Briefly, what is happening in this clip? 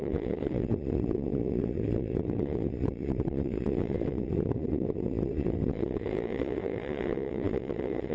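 BMW K1600GT inline-six motorcycle riding along at a steady pace, heard from on board the bike: a continuous low rush of engine and wind noise with no sharp events.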